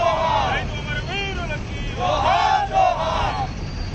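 A group of protesters chanting slogans together in rhythm: a single voice calls out and the crowd shouts back, over a low steady rumble.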